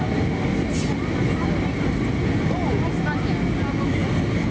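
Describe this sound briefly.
Steady cabin noise inside an easyJet Airbus A320-family airliner on descent: the even rush of engines and airflow heard through the cabin, with faint passenger voices underneath.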